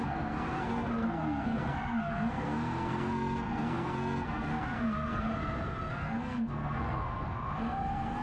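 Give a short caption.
LS V8 in a BMW E30, heard from inside the cabin, revving up and down repeatedly through drift transitions, with the tyres squealing almost without a break.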